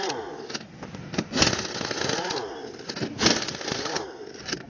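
Pneumatic impact wrench on a tractor's rear-wheel hub nuts, run in short repeated bursts about a second apart, its air motor whining up and down in pitch while it hammers.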